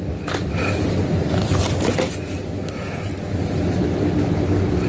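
A steady low hum, with a few brief clicks and rustles of small packaged items being handled: one near the start, one about two seconds in and one near the end.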